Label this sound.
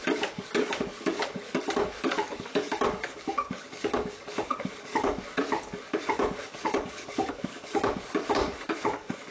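pressure sprayer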